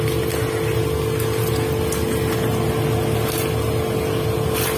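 Steady mechanical hum with one constant tone over a low rumble, and a few faint ticks near the end.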